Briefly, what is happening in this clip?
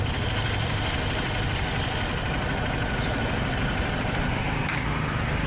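Roadside traffic: motor vehicles passing on the road.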